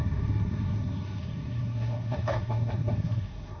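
A fighting cock clucking, a quick run of short clucks about two seconds in, over a steady low engine hum.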